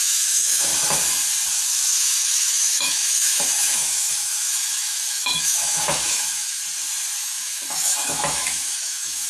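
Chopped tomatoes and spices sizzling in hot oil in a metal pot while a steel spoon stirs them. The spoon scrapes and knocks against the pot a few times over the steady frying hiss, which eases slightly toward the end.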